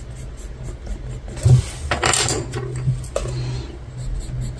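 Coloured pencils being handled: a dull knock, then a sharp clack about two seconds in, followed by a couple of lighter clicks.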